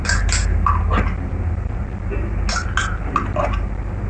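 Metal spoon scraping and clicking against a small glass jar and a ceramic salad bowl while scooping out spoonfuls of mayonnaise: a few faint, short scrapes and clicks.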